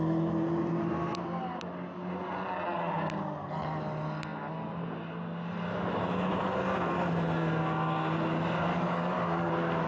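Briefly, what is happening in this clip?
Lightning Rods race cars lapping a short oval, their engines running hard with the pitch rising and falling as they brake and accelerate through the bends.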